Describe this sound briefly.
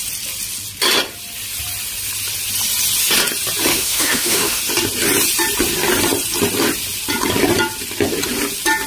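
Crab pieces and spices frying in hot oil in a steel pan, sizzling steadily, while a steel spatula stirs and scrapes with scattered clicks and taps.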